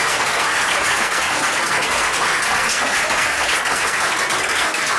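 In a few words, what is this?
audience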